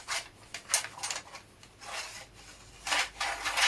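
About half a dozen short, irregular scraping strokes of metal rubbing on metal as a rod is worked along the Chassepot rifle's barrel and barrel band.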